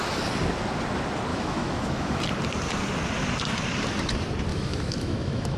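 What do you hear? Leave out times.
Ocean surf washing on the shore with wind buffeting the microphone, a steady rushing noise.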